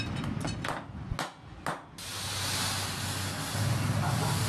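Four hammer blows on a steel sword blade at the anvil, each with a short metallic ring. The hot blade is then quenched in a water trough, a loud steady hiss of steam for about two and a half seconds that cuts off suddenly.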